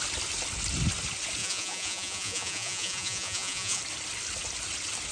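Water pouring from a pond return outlet into a koi pond, a steady splashing trickle. About half a second in there is a brief, louder low sound.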